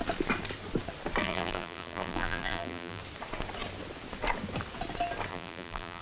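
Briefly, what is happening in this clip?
Hand digging in earth and stones, heard as irregular crunching and scraping strokes with occasional sharper knocks.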